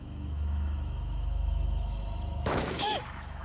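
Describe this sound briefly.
Paintball gun firing.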